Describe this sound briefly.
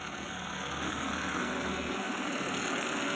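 Tractor diesel engine running as the tractor drives close past.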